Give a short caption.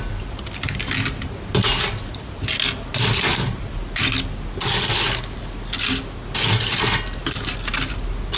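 Dry baked lavash chips crackling and rustling as they are picked up by hand and dropped into a ceramic serving dish.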